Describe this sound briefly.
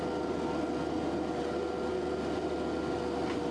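SCL 1000 mini loader's engine running at a steady speed, with a constant engine whine and no change in revs.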